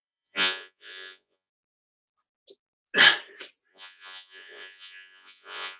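A man breathing hard from doing push-ups: two sharp exhalations in the first second and a half, a loud gasping breath about three seconds in, then a run of quick panting breaths.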